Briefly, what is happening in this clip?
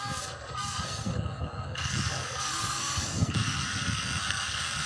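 Electric motors and gears of a Huina radio-controlled toy excavator whirring as it digs and swings its arm.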